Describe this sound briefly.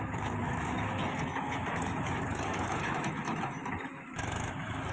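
Diesel engines of a JCB 3DX backhoe loader and a Mahindra tractor running, the tractor with its loaded trolley driving in close.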